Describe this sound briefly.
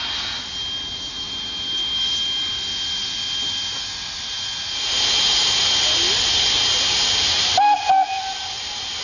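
Steam locomotive standing and hissing steam.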